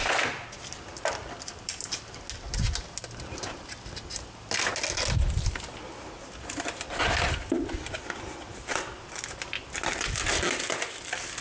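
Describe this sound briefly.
Paper gift wrapping crinkling and rustling as it is cut and pulled open from around a hardback book, with scattered sharp clicks and a few dull knocks from handling the book and box.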